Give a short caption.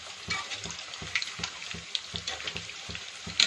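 Batter-coated chicken pakoda pieces deep-frying in hot oil in an aluminium kadai: a steady sizzle thick with small crackling pops as a wire skimmer stirs them.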